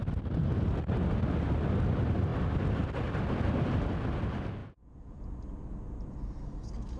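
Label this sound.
car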